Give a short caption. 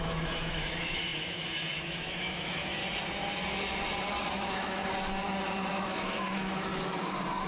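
A pack of small two-stroke racing kart engines buzzing together at high revs, their pitches rising and falling as the karts brake and accelerate through the corners and pass by.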